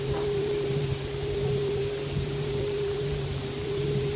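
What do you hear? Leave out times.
Singing bowl ringing on faintly in a long sustain: a low tone that wavers in strength, with a steady higher tone above it.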